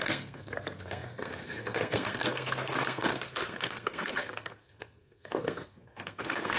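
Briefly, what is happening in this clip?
Cardboard box and paper inserts being handled and opened, a crackly rustling that comes in several bursts with short pauses.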